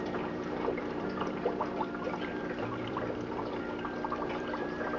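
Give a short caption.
Aquarium water bubbling and trickling, many small irregular bubble pops and drips over a steady low hum.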